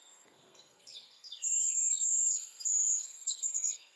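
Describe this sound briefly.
Common starling nestling calling from its nest hole in a tree.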